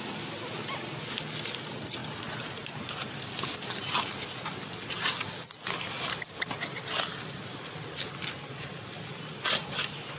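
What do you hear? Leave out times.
Scattered soft clicks and crackles of a long-tailed macaque chewing mango and of monkeys shifting on dry leaves.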